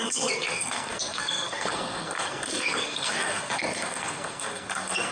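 Table tennis balls clicking irregularly off bats and tables from more than one table in play, mixed with short high squeaks of shoes on the sports floor.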